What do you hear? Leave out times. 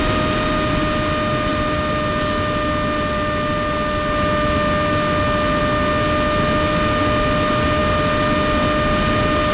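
Striker RC plane's electric motor and propeller heard from its onboard camera: a loud, steady whine over rushing air.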